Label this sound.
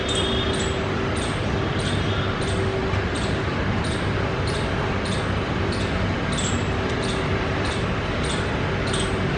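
chirping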